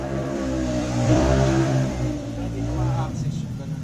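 A motor vehicle engine revving up and easing back down over about three seconds, loudest in the middle.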